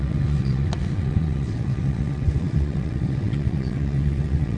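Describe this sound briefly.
Cabin noise inside an Embraer E190 airliner on final approach: a steady low rumble of the engines and airflow, with a faint steady hum above it.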